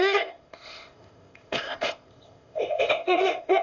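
A young boy laughing in bursts: a run of laughs at the start, a short lull, then a quicker rhythmic string of laughs in the last second and a half.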